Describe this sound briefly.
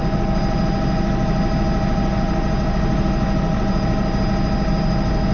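A helicopter in flight, heard from inside the cabin: the engine and rotor make a loud, steady drone with a thin, high whine over it.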